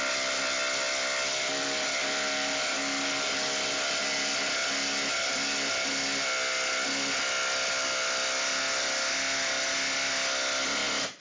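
Ryobi P238 brushless 18V impact driver hammering a 6-inch lag screw into wood, running loud and nonstop under heavy load, then stopping abruptly shortly before the end as the screw is driven fully home.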